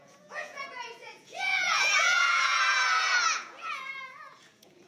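A group of young children shouting together for about two seconds, many high voices overlapping, with scattered children's voices before and after.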